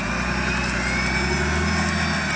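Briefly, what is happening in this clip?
Off-road vehicle's engine running steadily.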